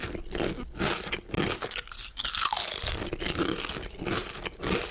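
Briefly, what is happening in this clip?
Close-up crunching and chewing of popcorn, in irregular bites throughout.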